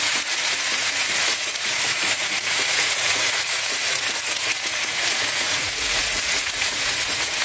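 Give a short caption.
Whole fish sizzling steadily with fine crackling on a hot double-sided grill pan, its skin glazed with sweet soy sauce.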